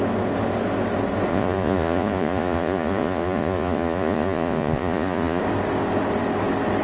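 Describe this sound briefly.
Steady electric hum of an OCA film laminating machine's built-in vacuum pump, which is running to hold the LCD on the platform. It is even throughout, with several held low tones.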